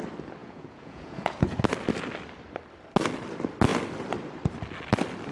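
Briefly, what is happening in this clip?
Aerial fireworks display.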